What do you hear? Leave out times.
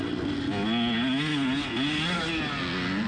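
KTM 150 SX motocross bike's two-stroke single-cylinder engine being ridden hard, its pitch rising and falling again and again as the throttle opens and closes.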